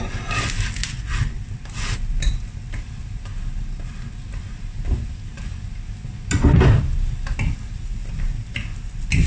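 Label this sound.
cooking utensils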